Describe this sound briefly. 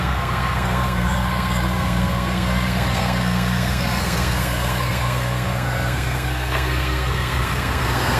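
Heavy diesel engine running steadily at an even speed.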